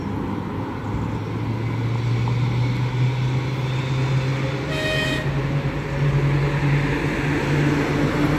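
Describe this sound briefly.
Manx Electric Railway electric tram approaching, its motors and gearing giving a steady hum that grows louder and gains higher pitches as it nears.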